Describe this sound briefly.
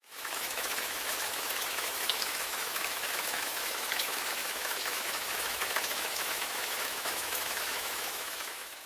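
Hard rain falling in a steady, dense hiss.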